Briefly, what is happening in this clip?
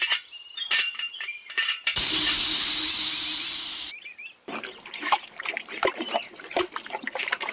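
Scraping and crackling of a small batch of wet cement mix being poured and worked with small tools.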